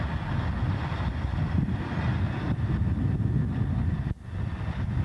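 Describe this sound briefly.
Heavy construction machinery running on a building site: a steady engine rumble with ground-working noise, breaking off briefly several times at cuts.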